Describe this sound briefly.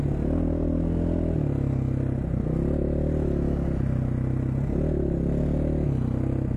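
Dirt bike engine running as the bike is ridden along a rough dirt road.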